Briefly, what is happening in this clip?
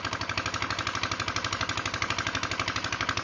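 Small engine idling steadily, an even rapid chugging that does not change.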